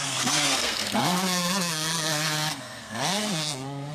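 Two-stroke motocross bike engine revving hard. Its pitch climbs, holds, drops sharply about three seconds in, then climbs again as the throttle is worked.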